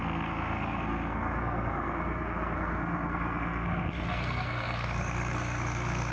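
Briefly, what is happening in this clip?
Engine of a portable flood-water pump set running steadily and loudly, with a constant low hum.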